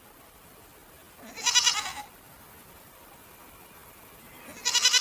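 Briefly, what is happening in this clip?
Goats bleating.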